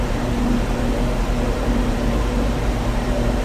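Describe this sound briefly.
Steady background hum and hiss picked up by the recording microphone, like a computer fan running.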